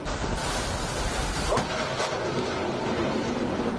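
Steady rushing roar of a C-705 anti-ship missile launching from a fast missile boat, with a sharp crack about two seconds in.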